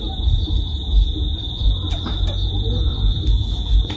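A steady high-pitched whine over a low rumble on the microphone, with a couple of faint clicks about two seconds in.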